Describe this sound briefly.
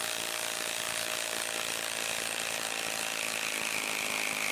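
Milwaukee M18 Fuel Stubby 1/2-inch cordless impact wrench hammering without a break as it backs a long lag screw out of a wooden round.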